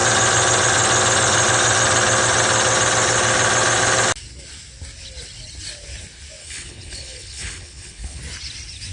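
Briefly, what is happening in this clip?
Portable electric motor-driven sprayer hissing as it shoots a jet of soapy water onto cattle, over the steady hum of its motor.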